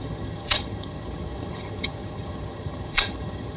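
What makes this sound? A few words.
pliers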